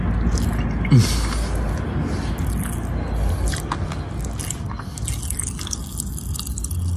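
Sour Pop Rocks popping candy crackling and fizzing in a mouth, many small scattered pops, with chewing. A short falling groan about half a second in.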